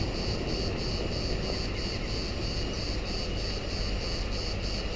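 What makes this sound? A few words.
cricket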